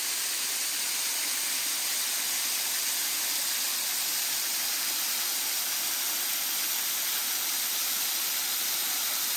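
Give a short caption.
Small waterfall cascading over rock ledges: a steady rush of falling and running water.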